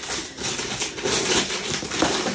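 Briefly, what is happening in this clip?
Soft crinkling and rustling of tape backing paper being handled and peeled on a tin.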